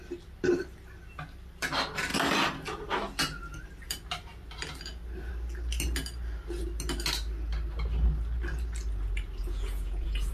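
Cutlery and dishes clinking and clattering in a run of sharp knocks, densest and loudest about one and a half to two and a half seconds in. A low rumble sits underneath in the second half.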